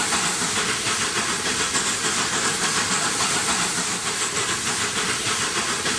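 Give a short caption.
Narrow-gauge steam locomotive working, a steady run of exhaust beats with hissing steam.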